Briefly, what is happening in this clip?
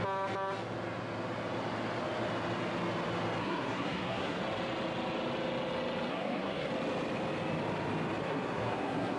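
Heavy Brockway trucks' engines running as they drive past one after another.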